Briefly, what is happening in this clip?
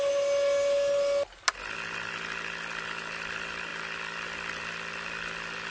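Small brushed DC motor driving a miniature drilling rig, running with a steady high whine that switches on and off. Between runs it gives a quieter steady hum.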